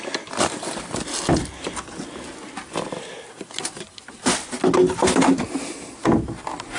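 A plastic wheelie bin being handled: the lid knocks and rattles as it is lifted open, with a busy run of knocks about halfway through. Two heavy thumps near the end as the lid is let down shut.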